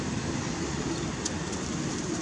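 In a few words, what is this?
background noise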